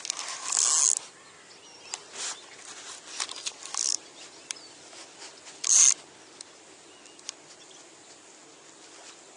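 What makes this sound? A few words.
fishing reel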